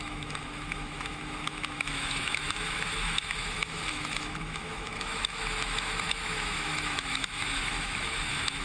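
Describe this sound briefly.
Sea-Doo RXT-X 260 RS personal watercraft's supercharged Rotax three-cylinder engine running at speed across choppy water. Its pitch holds steady.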